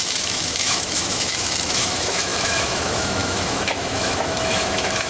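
Scrambled eggs sizzling in a nonstick frying pan as a silicone spatula stirs and scrapes them, with scattered scraping clicks of the spatula on the pan. A steady tone comes in about halfway through.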